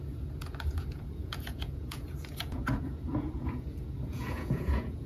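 Small hard-plastic clicks and taps, a dozen or so over a couple of seconds, the loudest about two and a half seconds in as a round plastic capsule case is pulled open. A short rustle follows near the end.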